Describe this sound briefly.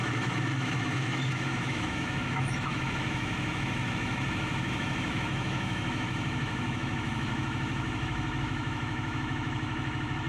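Tractor engine and PTO-driven unloading machinery running steadily, heard through the cab glass.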